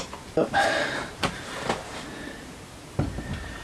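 Scattered light metal clicks and knocks, with a short rattling scrape about a second in, from a fat-tyre bike-trailer wheel and its axle being handled and fitted into the trailer's metal frame.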